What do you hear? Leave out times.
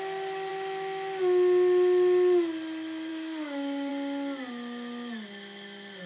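Electric whine of a 2.2 kW water-cooled spindle motor run from a VFD, its pitch stepping up in several stages to full speed, holding there.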